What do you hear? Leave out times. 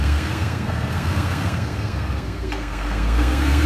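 Diesel engine of a LiuGong 4180D motor grader working under load as it grades wet soil.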